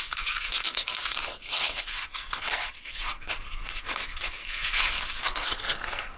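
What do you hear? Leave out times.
A sheet of grid paper being folded and creased by hand.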